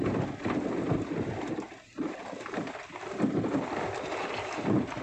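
Wind buffeting the phone's microphone, with rumbling noise from riding over rough, sandy ground. The noise dips briefly about two seconds in.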